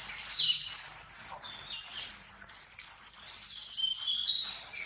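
Birds calling in the forest: a quick series of high, thin chirps, each falling in pitch, overlapping and repeated throughout.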